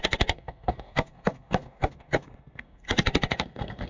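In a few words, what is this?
machine gun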